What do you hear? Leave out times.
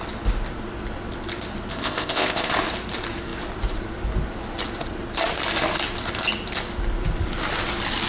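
Foil trading-card pack wrappers crinkling and tearing.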